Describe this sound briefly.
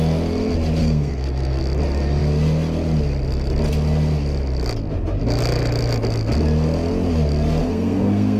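Audi Sport Quattro S1 rally car's turbocharged five-cylinder engine, heard from inside the cabin.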